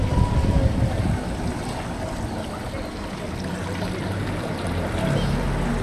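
Outdoor ambience: a steady rushing noise with uneven low rumble, and faint distant voices.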